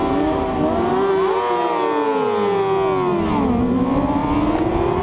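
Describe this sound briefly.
Several sportbike engines at full throttle as they launch from a race start line. Their pitch climbs and drops through the gears.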